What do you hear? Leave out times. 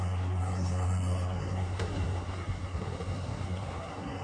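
Diesel engine of a Caterpillar E200B hydraulic excavator running steadily under load as it digs soil and swings buckets over a dump truck.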